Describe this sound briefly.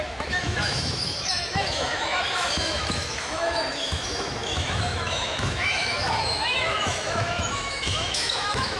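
A basketball game on a hardwood gym floor: a ball dribbling, with players' voices calling out throughout, heard in a large gym hall.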